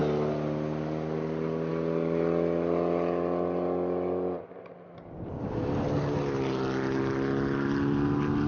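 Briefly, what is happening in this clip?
Renault Mégane RS250's turbocharged 2.0-litre four-cylinder engine at racing pace as the car passes by, revving up and dropping in pitch. The sound is split into several separate passes that cut off abruptly.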